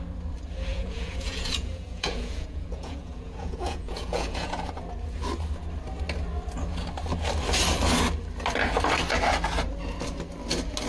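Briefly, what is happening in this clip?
Irregular scraping and rubbing from hand work, with scattered sharp clicks and knocks.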